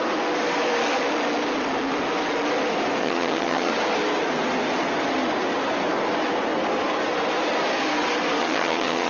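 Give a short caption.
A field of winged sprint cars racing, their V8 engines running hard together in a loud, continuous din. Several engine notes overlap, rising and falling in pitch as cars go by.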